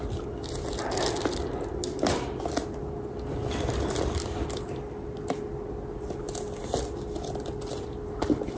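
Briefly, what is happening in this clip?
Plastic wrap on a MacBook Air box being torn and crinkled by hand, with scattered light taps and clicks.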